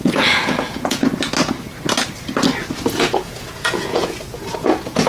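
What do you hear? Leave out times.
Irregular light clicks, taps and rustles of a person moving about and handling a hard plastic Power Rangers helmet, pulling it on over the head.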